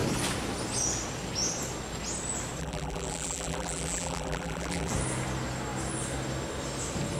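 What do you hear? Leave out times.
Animal chirping in the trees.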